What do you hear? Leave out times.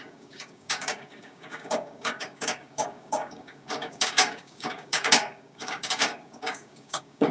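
Metal lathe parts being handled at the tool post: a run of uneven clicks and metallic clanks.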